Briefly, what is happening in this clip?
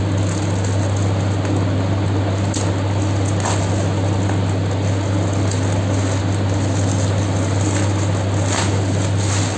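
Bubble wrap and plastic packaging crinkling and rustling as it is handled, with a few sharp clicks.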